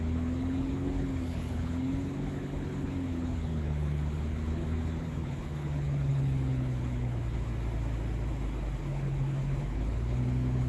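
Car engine heard from inside the cabin, its note rising and falling several times as the car pulls away and drives on, over steady tyre and road rumble on a wet road.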